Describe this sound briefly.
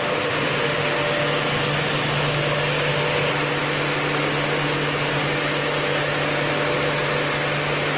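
Swimming-pool filtration pump and ozone equipment running: a steady mechanical hum with a loud hiss over it.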